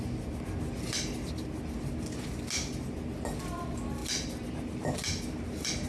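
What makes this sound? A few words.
crayon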